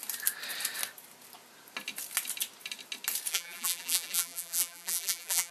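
Peach-faced lovebird snipping strips off a sheet of paper with its beak: a run of faint, quick, sharp clicks, with a short pause a little over half a second in.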